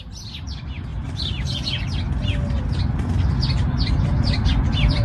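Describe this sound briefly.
Dawn birdsong.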